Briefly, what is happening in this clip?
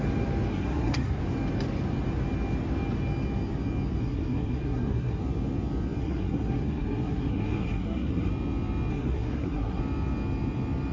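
Airbus A319 cabin on the takeoff roll: the jet engines at takeoff thrust, their whine climbing and levelling off in the first moment, over a loud, steady low rumble.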